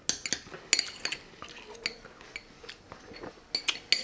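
Metal spoons and forks clinking against plates: a run of irregular sharp clinks with a short metallic ring, busiest in the first second or so and again near the end.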